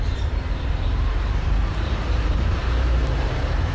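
Steady low rumble of background noise with an even hiss above it and a few faint clicks.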